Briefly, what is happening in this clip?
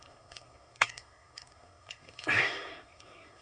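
Ratchet crimping tool being squeezed down on an MC4 solar connector: its ratchet gives a few scattered sharp clicks.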